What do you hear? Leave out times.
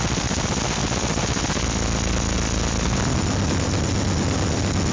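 Harsh, distorted noise soundtrack.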